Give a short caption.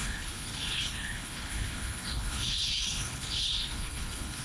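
Outdoor ambience: birds chirping and calling in short, repeated calls over a low rumble of background noise.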